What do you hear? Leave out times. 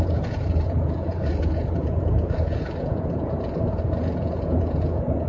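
Steady road and engine noise heard inside a moving Ford Fiesta ST's cabin.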